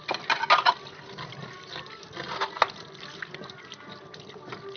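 Dishes being washed by hand at a kitchen sink: plates and utensils clinking against each other and the rack, with water sounds in the sink. A cluster of clinks comes in the first second, and another sharp one near three seconds in.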